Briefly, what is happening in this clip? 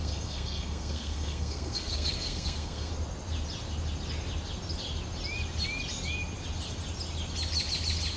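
Small birds chirping and twittering.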